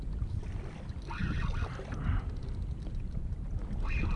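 Wind buffeting the microphone and water washing around a kayak on open sea, with short higher-pitched bursts about a second in and again near the end.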